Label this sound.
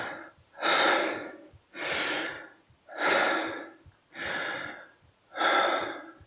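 breathing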